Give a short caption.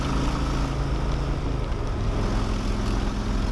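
Cruiser motorcycle engine running on the move.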